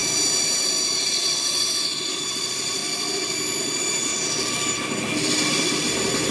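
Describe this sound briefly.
Bandsaw running with a steady whine while its blade cuts an angled relief cut through plywood.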